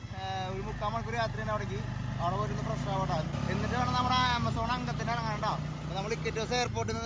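A motorcycle-taxi engine runs with a steady low drone under a man talking, from about half a second in until near the end.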